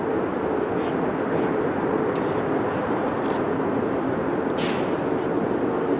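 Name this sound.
train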